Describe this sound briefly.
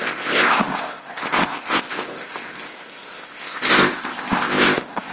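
Fabric camping gear rustling and flapping as it is shaken out by hand, in a string of irregular bursts.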